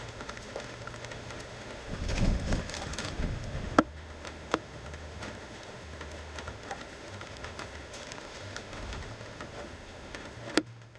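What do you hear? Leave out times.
Steady rain falling.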